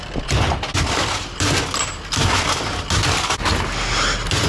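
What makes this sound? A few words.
vehicle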